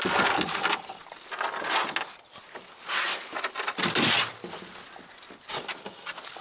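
Irregular scraping, knocking and rustling of a canoe being rocked back and forth with a puppy in it, with a louder knock about three and a half seconds in.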